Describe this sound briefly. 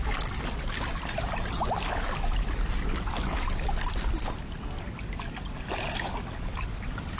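Small waves lapping and trickling against a kayak's hull, faint and uneven, with little splashes and drips.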